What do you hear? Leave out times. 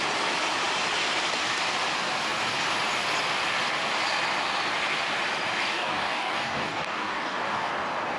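NABI 416.15 transit bus with a Cummins ISL9 inline-six diesel driving past and away, engine running steadily under a wash of road and tyre noise.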